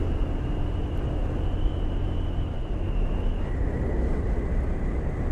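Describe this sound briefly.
Motorcycle engine running under way, heard from the saddle under heavy wind rumble on the microphone.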